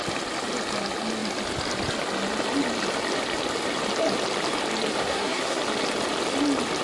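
Chicken curry boiling in a metal pot over a wood fire: a steady bubbling hiss.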